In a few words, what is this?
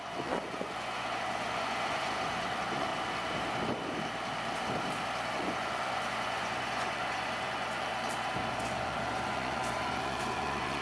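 truck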